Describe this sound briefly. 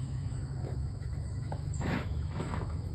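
Hands working soil around basil seedlings in a wooden planter box: a few scattered soft knocks and rustles. Beneath them run a faint steady high chirring and a low rumble.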